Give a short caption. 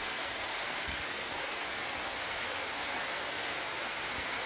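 Heavy rain falling steadily, a dense even hiss.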